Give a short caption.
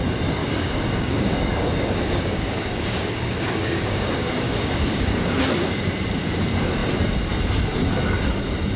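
Container freight train wagons rolling past close by. The wheels make a steady rumble.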